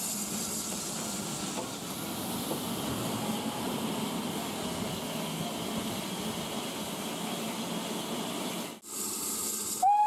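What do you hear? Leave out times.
BR 9F 2-10-0 steam locomotive, a two-cylinder engine.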